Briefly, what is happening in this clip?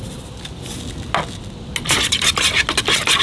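Salt being shaken onto raw fish curing in lime juice.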